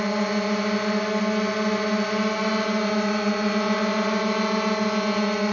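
Multirotor drone's propellers humming steadily in flight, one even pitch with many overtones, as the copter hovers and drifts in position-hold.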